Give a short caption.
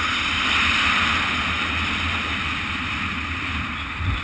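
Wind rushing over the microphone on a speedwing flight.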